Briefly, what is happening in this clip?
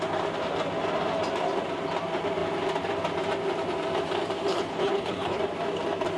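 Busy restaurant kitchen din: a loud, steady hum with background voices running under it.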